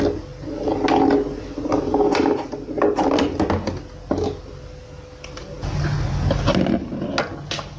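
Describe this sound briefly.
A small ball rolling across a cardboard pinball playfield, with repeated rolling rumbles broken by sharp knocks as it is batted by the cardboard flippers and strikes the cardboard walls and posts.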